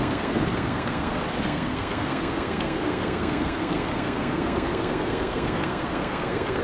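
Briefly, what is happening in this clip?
Steady heavy rain falling, with low rumbles of thunder.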